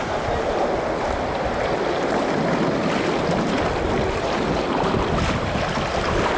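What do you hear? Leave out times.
River rapids rushing and splashing close around a kayak running through them.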